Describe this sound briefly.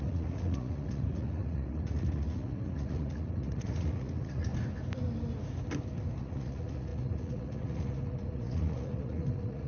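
City bus under way, heard from inside the passenger cabin: a steady low rumble of engine and running gear.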